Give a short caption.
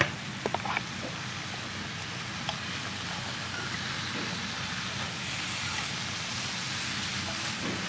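Beef cubes and bell pepper pieces sizzling and being stirred in a 28 cm ceramic non-stick frying pan.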